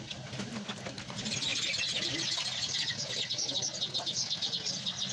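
Birds chirping: a dense, irregular run of short high-pitched chirps that starts about one and a half seconds in and keeps going.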